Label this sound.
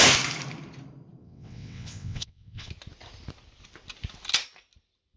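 shotgun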